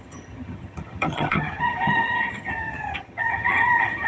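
A rooster crowing twice, each crow one long call that sags slightly in pitch at its end. A few sharp clicks come just before the first crow.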